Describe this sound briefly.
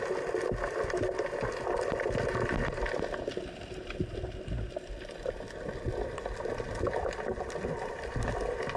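Underwater sound heard through a diver's action camera: a steady wash of water and gurgling, peppered with small clicks.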